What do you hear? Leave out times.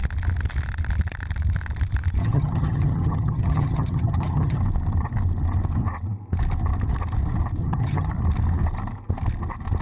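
Mountain bike riding fast down a dirt trail: wind buffeting the bike-mounted action camera's microphone in a heavy, steady rumble, with the tyres rolling over the dirt. The sound drops out briefly a few times.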